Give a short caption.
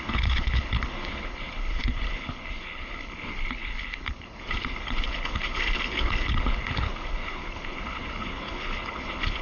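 Downhill mountain bike descending a dirt forest trail at speed: wind buffeting the camera microphone, tyres rumbling over dirt and leaves, and the bike knocking and rattling over bumps all the way down.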